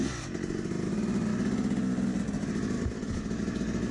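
Two-stroke dirt bike engine ridden at low speed, with a brief rise in revs right at the start and then a fairly steady note.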